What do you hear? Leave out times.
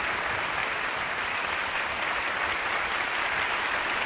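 Audience applause.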